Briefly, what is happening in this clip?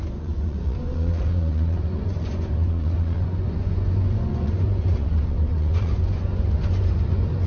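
Scania OmniCity N230UD double-deck bus's diesel engine and running gear heard from inside the passenger saloon while under way. A steady low rumble with the engine note rising and falling several times as the bus accelerates and eases off.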